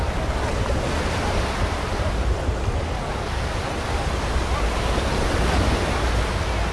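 Small waves breaking and washing up the sand in a steady surf wash, with wind buffeting the microphone as a low rumble.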